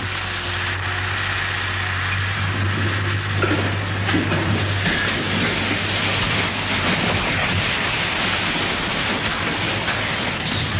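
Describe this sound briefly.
Steady rumbling and rattling of a building demolition.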